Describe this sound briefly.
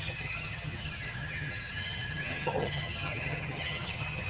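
Steady high-pitched drone of a forest insect chorus, with repeated short chirps over it and a low steady rumble underneath.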